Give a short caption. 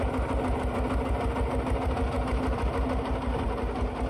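Kubota RT140 walk-behind tractor's single-cylinder diesel engine running steadily under load with a fast, even knocking beat as it pulls a plough through dry soil.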